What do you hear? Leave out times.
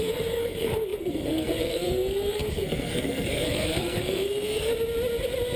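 Electric indoor go-kart's motor whining from the driver's seat, its pitch climbing slowly as the kart speeds up and dipping quickly at each corner, again and again through a lap. A steady rumble of tyres and vibration runs underneath.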